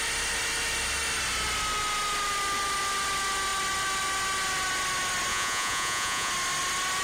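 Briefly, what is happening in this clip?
MJX F45 RC helicopter's motor and rotor whining steadily, heard from a camera mounted on the airframe.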